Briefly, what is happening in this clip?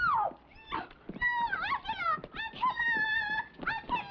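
A woman's high-pitched shrieks and squeals in protest as she is picked up and carried off.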